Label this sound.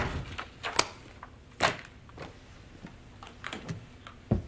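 office chair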